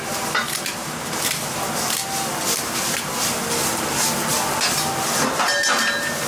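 Cooked king crab shells being picked apart with kitchen scissors on aluminium sheet trays: scattered sharp clicks, snips and clatter of shell and metal, over steady background noise.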